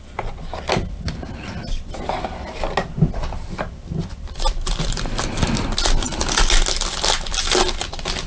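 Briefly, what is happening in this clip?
Foil wrapper of a Panini Diamond Kings baseball card pack crinkling and tearing as it is ripped open by hand.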